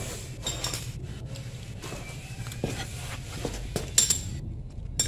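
Steel spanner clinking against a motorcycle engine being taken apart: scattered sharp metallic clinks, with a louder pair of strikes near the end.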